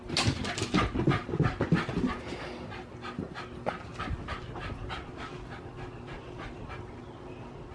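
A small dog panting fast and hard after running, with a burst of loud thumps and scuffling over the first two seconds.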